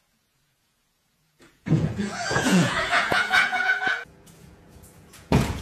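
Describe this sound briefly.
A sudden clatter as a cat's jump fails and it drops from a chair back.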